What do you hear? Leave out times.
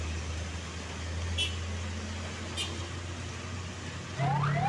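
Truck and car engines running in slow traffic, with horn toots.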